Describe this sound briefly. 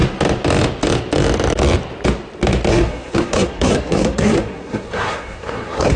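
Utility knife cutting a strip from a roll of 1/8-inch hardware cloth (wire mesh): a long run of quick, irregular clicks and scrapes as the wires are cut, with the stiff mesh rattling as it is handled.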